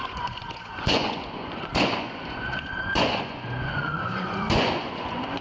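Four gunshots about a second apart, sharp and loud, with a siren wailing up and down behind them.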